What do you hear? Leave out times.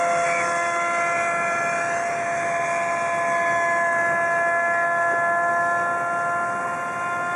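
Electric motor of a foam Depron RC F-22 Raptor model jet whining in flight.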